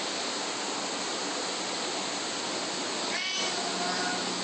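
A house cat meows once, short and high, about three seconds in, followed by a fainter second meow; it is whining to be let back inside. A steady hiss runs underneath.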